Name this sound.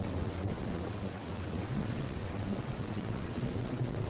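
thunderstorm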